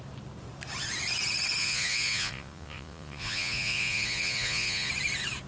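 Spinning reel on a feeder rod being cranked to wind in line: a high, fast-rippling whir in three runs of about two seconds each, its pitch rising as the handle gets going and dropping as it slows, with brief pauses between turns.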